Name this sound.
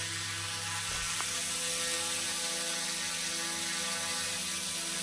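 RC helicopter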